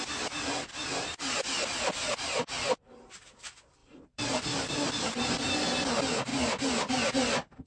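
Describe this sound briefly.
Workshop handling noise on plywood: rubbing and scraping with scattered light knocks, in short clips that cut off abruptly into silence several times.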